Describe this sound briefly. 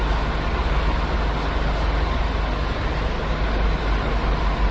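Steady low rumble of a moving vehicle.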